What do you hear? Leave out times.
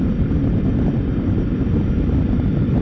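Motorcycle on the move at road speed: steady, loud wind rush over a bike-mounted camera's microphone with the engine running underneath.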